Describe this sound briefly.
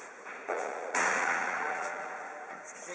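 Real tennis play: the ball knocked by rackets and thudding off the floor and walls of the court, each knock echoing in the large hall.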